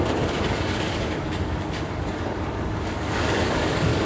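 Track-laying works train, wagons loaded with yellow track-laying machines, rolling slowly past: a steady noise of wheels running on the rails.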